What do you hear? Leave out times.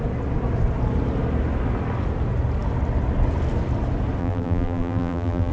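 A boat's engine running steadily across the water, giving a low, even drone with a few held tones.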